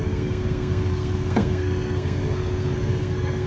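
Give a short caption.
Machinery running with a steady hum, holding one constant tone.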